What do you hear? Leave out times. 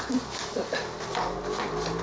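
Rubber household gloves being pulled onto the hands: irregular rubbery rustling and rubbing, with a few sharp clicks.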